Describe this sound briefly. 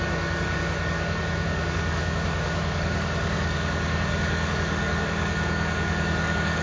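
Elliott L55R sign truck's engine running at a steady idle, driving the boom hydraulics as the aerial boom and basket are lowered, with a steady high whine over the low engine drone.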